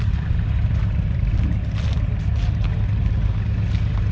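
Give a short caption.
Allis-Chalmers ED40's 2.3-litre four-cylinder diesel engine running steadily, with scattered short clicks above its low, even note.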